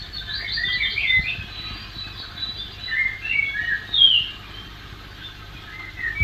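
Small birds chirping and tweeting faintly in scattered short notes that glide up and down, over a low steady hum.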